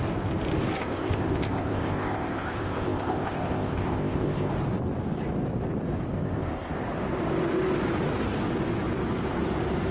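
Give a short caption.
Hong Kong double-decker tram running along its street track: a steady rumble of wheels on rails and rattling bodywork, with a few short clicks.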